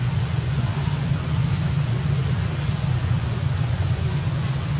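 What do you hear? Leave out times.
Steady high-pitched drone of insects over a constant low rumble.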